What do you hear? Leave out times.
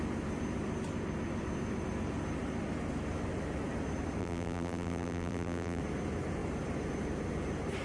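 Loud, steady din of a ship's engine room, from machinery that is already running.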